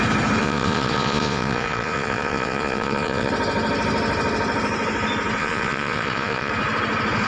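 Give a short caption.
KOEL Green diesel generator set running steadily inside its acoustic canopy, with an even engine hum.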